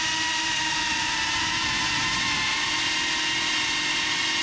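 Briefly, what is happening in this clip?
The GEPRC CineLog 35 cinewhoop's brushless motors and ducted propellers whining steadily, heard from the GoPro mounted on the drone.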